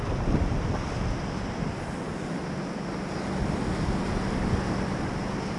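Surf washing and breaking on a beach, with wind buffeting the microphone as a steady rushing noise.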